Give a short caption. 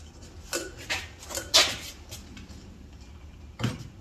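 Irregular light metallic clicks and taps of small valve-train parts and hand tools being handled against a cylinder head during valve assembly, with a few louder clinks.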